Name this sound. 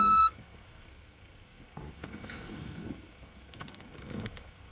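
shot timer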